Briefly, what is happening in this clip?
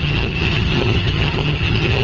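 A steam-hauled train of passenger coaches rolling past at close range: a steady low rumble of wheels on the rails.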